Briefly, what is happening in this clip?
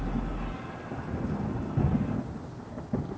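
Thunder rumbling over rain.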